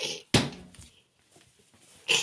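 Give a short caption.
Irregular knocks, clicks and thumps from footsteps on a wooden parquet floor and from a handheld phone being moved about.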